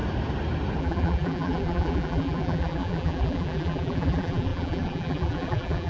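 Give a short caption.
Big-rig semi-truck diesel engines idling, a steady deep engine note.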